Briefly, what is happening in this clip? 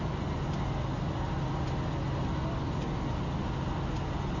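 Light helicopter in cruise flight heard from inside the cabin: engine and rotors running loud and steady, a low hum under dense rushing noise.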